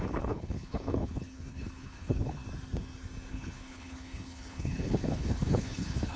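A vehicle engine's steady drone, setting in about a second in, under wind buffeting the microphone.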